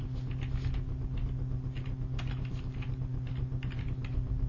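Typing on a computer keyboard: a run of quick, irregular key clicks over a steady low hum.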